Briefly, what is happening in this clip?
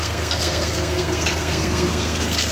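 A herd of cattle walking along a gravel road, hooves scuffing and clicking in a steady shuffle, over the low steady hum of a vehicle engine running.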